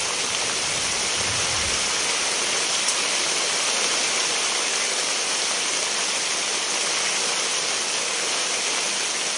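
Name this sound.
rain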